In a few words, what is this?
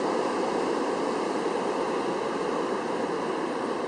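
ocean surf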